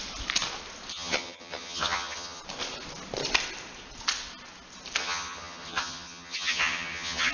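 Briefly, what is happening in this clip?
Boots squelching and sloshing through deep mud and standing water in an irregular run of wet footsteps, the mud sucking the boots in at each step.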